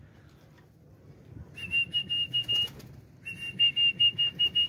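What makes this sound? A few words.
whistle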